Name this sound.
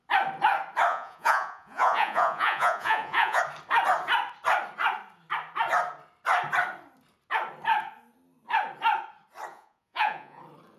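dog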